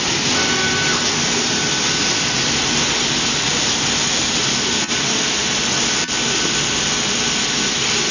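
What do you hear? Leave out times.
Laser cutting machine cutting slits in fabric: a steady hiss of its air and exhaust blowers.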